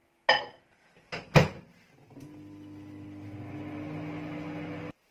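A microwave oven door knocks shut, a sharp knock followed by two more, then the two-knob microwave starts and runs with a steady electrical hum that stops abruptly near the end.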